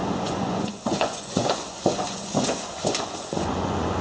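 Footsteps of a small group of people climbing stone stairs: hard, regular steps about two a second over a low steady hum.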